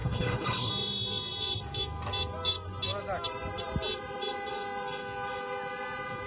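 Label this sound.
car horn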